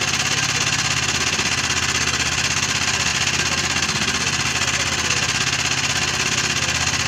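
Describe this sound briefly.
A small engine running steadily, an even low drone with a broad hiss over it that never changes.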